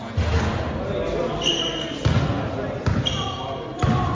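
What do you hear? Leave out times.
Basketballs bouncing again and again on a sports hall's wooden court, echoing in the hall, under background voices.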